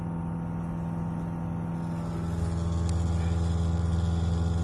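Steady mechanical hum. About two and a half seconds in it grows louder, with a deeper rumble and a hiss added.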